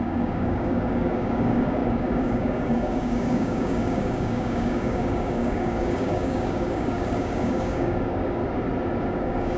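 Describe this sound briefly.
Tsukuba Express electric commuter train running along the line, heard from inside the cab.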